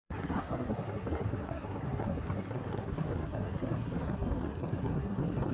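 Jet engine noise from an F-15E Strike Eagle's twin turbofans on landing approach, a dense low rumble that cuts in abruptly just after the start and slowly grows louder, with wind buffeting the microphone.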